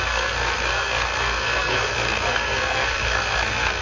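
A 5 CFM residential vacuum pump running steadily, evacuating an air-conditioner line set as the micron gauge falls through about 3,500 microns.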